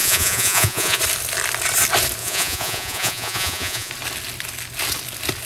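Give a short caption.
Packaging and paperback books being handled: irregular crinkling and rustling with scattered sharp crackles, as manga volumes are unpacked.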